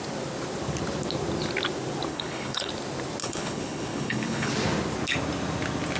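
Wide plastic straw pushed and stirred through soft jelly and nata de coco cubes in a plastic cup: scattered small clicks and ticks, with two sharper ones about two and a half and five seconds in.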